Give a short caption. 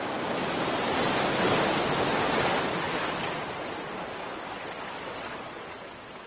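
Ocean waves washing onto a beach, with no other sound.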